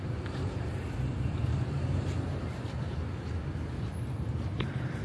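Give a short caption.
Night street ambience: a steady low rumble of road traffic.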